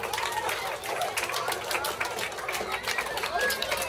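Many children and teachers clapping their hands, dense scattered claps mixed with chattering and calling voices.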